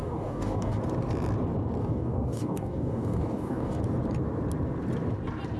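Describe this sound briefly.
Steady low rumble of road and engine noise from inside a moving car.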